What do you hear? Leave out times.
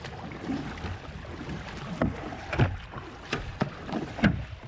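Kayak paddled hard: paddle blades stroking and splashing through the water on alternate sides, with water rushing and lapping along the plastic hull.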